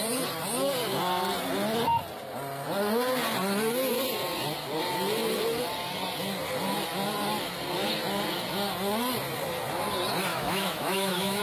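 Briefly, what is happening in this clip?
Several radio-controlled racing trucks' small engines revving up and down at once, their pitches rising and falling as they race.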